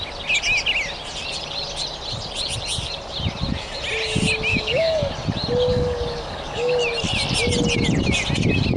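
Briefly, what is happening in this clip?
A flock of American goldfinches and house finches twittering and chirping at a seed feeder, with many quick high calls overlapping.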